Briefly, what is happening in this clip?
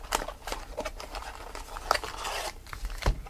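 Foil wrappers of Panini Select football card packs crinkling and cardboard box parts scraping as the packs are pulled from the box and stacked, with scattered sharp taps.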